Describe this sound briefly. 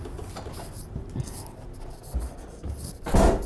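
Phone microphone rubbing and knocking against a fleece-lined jacket.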